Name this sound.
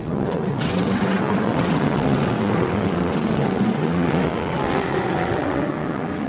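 race car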